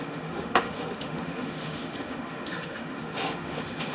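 Eating sounds: chopsticks click once against a paper bowl about a second in, then a short, loud slurp as a mouthful of pasta is sucked in near the end.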